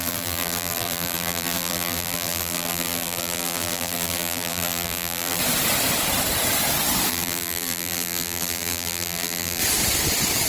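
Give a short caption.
Steady rushing noise of a tall waterfall pouring onto the rocks at its base, with the creek running below.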